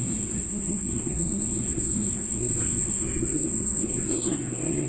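Steady high-pitched insect drone from the swampy grass, with a few faint chirps in the middle.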